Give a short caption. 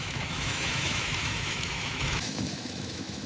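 Butter sizzling under bread sandwiches toasting on a flat tawa griddle. The sizzle rises sharply just after a sandwich is turned over.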